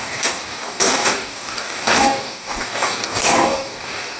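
A few scattered knocks and clicks, about four in all, the sharpest about three and a half seconds in.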